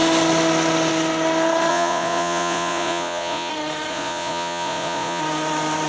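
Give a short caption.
Whine of an RC hovercraft's 11.1 V brushless electric motor and propeller: a steady pitched drone that dips and rises in pitch with the throttle.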